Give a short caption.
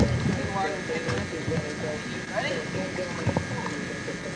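Several boys jumping and diving into a swimming pool at once.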